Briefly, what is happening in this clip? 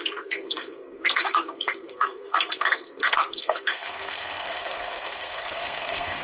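Batter-coated vegetable and sardine balls deep-frying in hot oil.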